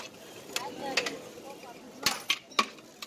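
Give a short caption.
Steel serving plates scraping and clinking against large metal biryani pots as rice is scooped out, with about nine sharp, irregular clinks.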